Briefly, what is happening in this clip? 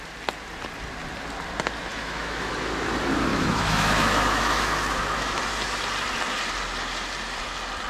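A car passes on a wet road.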